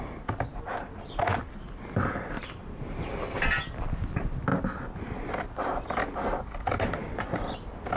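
Scissors cutting cardboard: irregular crunching snips and the card rustling, with a few sharp clicks, the loudest about a second in and two more later on.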